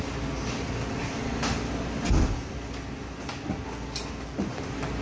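A single heavy thump about two seconds in, over a steady background hum, with a few light clicks around it.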